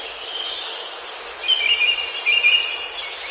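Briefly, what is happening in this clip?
Birdsong.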